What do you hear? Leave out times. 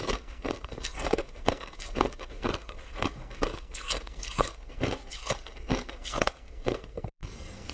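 Crushed ice chewed close to the microphone.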